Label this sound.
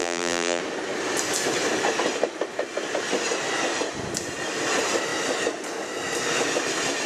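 passenger train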